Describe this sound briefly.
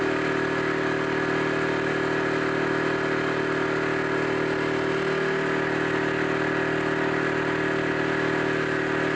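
A small boat's engine running at a steady cruising speed, with a constant pitch and an even rush of noise over it.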